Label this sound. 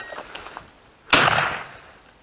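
shotgun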